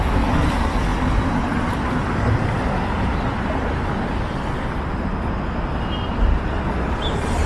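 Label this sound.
horn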